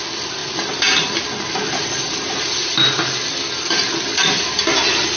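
Onion-tomato masala sizzling in oil in a stainless-steel pressure cooker, with curd just added. From about half a second in, a spatula stirs it, scraping and knocking against the pot several times.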